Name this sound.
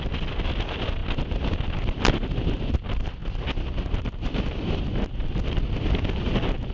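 wind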